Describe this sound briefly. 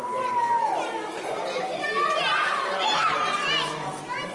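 Children playing and calling out over overlapping chatter in a large hall.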